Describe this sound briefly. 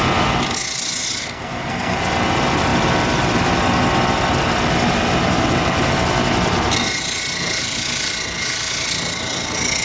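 Homemade lapidary polishing machine's motor running steadily while a chrysocolla nugget is ground wet on its spinning 100-grit wheel.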